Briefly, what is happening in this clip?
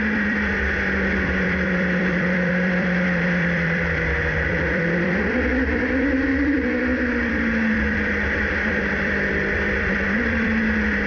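2019 Alfa Romeo Racing Formula 1 car's Ferrari 1.6-litre turbocharged V6 running under light throttle, heard onboard, its pitch rising and falling gently several times as the throttle is eased on and off. A steady high whine and a low rumble run beneath it.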